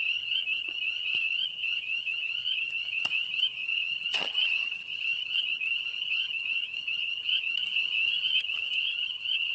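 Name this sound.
frog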